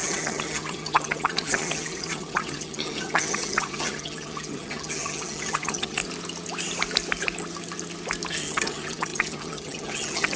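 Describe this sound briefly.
Liquid bubbling and dripping in glass laboratory apparatus: a continual scatter of small drips and gurgles over a steady low hum.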